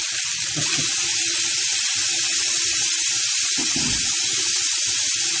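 Water running steadily from a bathroom sink tap into the basin, an even hiss of splashing.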